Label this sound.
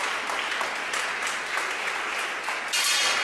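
audience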